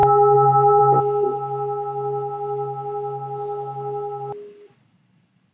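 A meditation bell ringing on after a strike, with several steady overtones. Its lowest tone drops out about a second in and the rest stops about four and a half seconds in. It marks the close of a one-minute silent meditation.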